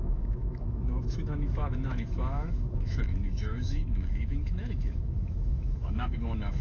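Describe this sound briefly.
Car engine and road noise heard from inside the cabin: a steady low idle rumble while stopped.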